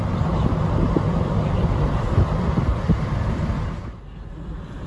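Steady road and wind noise inside a moving car, dipping for about a second around four seconds in.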